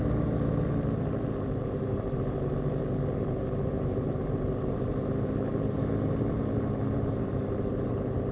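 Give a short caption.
Rotax 582 two-stroke twin engine and two-blade Warp Drive propeller of a Spectrum Beaver RX 550 ultralight, running steadily in flight.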